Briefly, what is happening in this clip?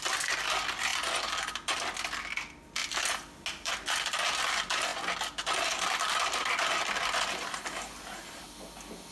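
Hario Mini Mill hand coffee grinder's ceramic burrs crunching through coffee beans as the crank is turned, a gritty crackling with two brief pauses; the beans are hard to grind.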